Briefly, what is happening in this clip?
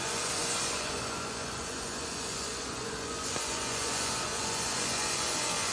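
Small carousel turning, its drive making a steady whirring noise.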